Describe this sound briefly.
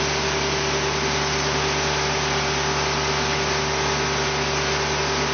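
Dreher S 34/52 SRV granulator (plastic cutting mill) running, a steady mechanical hum and hiss.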